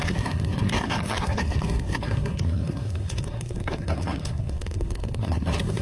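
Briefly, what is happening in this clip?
Brush-pile fire crackling, with irregular sharp pops and snaps over a steady low drone.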